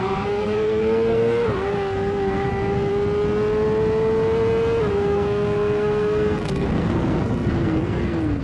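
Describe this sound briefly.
2016 BMW S1000RR's inline-four engine at race pace.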